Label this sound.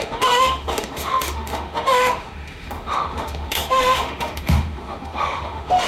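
animal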